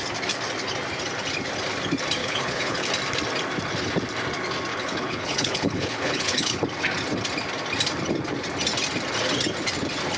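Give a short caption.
Open-sided electric shuttle cart driving along a paved path: a steady rush of wind and road noise, with scattered knocks and rattles from the cart body.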